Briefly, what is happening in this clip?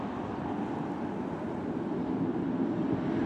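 Steady outdoor rumble of vehicles, its character changing abruptly several times.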